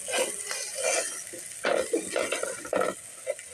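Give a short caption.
An orange plastic utensil repeatedly scraping and clinking against a metal can while turning pieces of food frying in oil, over a faint sizzle.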